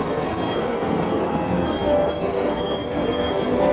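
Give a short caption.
Wind chimes ringing continuously, with many bright, high notes struck over and over and overlapping, and softer lower tones ringing beneath them.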